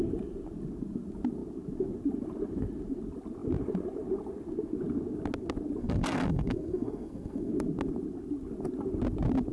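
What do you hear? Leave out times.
Muffled rumbling water noise on a submerged camera, dull and without treble, broken by several sharp splashing or bubbling bursts.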